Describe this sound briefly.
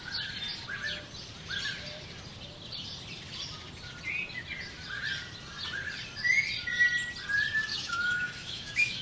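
Small songbirds chirping and calling in quick runs of short, high notes, some runs stepping down in pitch. The calls come in busier, louder spells several times.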